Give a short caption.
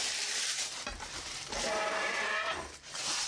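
Tissue-paper wrapping rustling and crinkling as it is pulled out of nested aluminium camp cookware.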